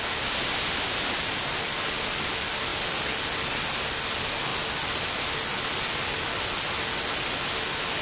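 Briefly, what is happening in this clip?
Loud, steady static hiss, brightest in the high end, with a faint steady tone underneath.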